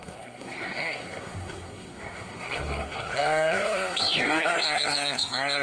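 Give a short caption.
A penned flock of sheep bleating.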